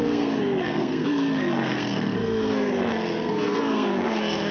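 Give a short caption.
NASCAR Cup and Busch Series stock cars' V8 engines at racing speed, passing one after another in a continuous stream, each engine note rising and falling in pitch as it goes by.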